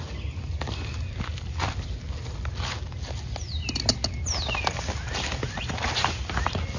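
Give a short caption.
Ashitaba leaves rustling and stems snapping with scattered short clicks as shoots are picked by hand, over a steady low outdoor rumble.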